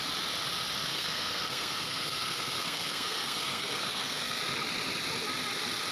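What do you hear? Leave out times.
Waterfall pouring close by onto rock and into a pool: a loud, steady rush of falling water.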